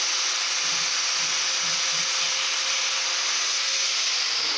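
An electric power tool's motor, switched on suddenly and running steadily. Near the end its pitch starts to fall as it begins to wind down.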